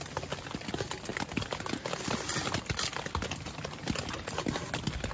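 Irregular light taps and knocks, a few a second, with one sharper knock about two and a half seconds in.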